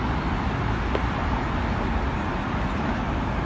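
Steady road traffic noise from cars on the adjacent street, an even rumble with no distinct passes.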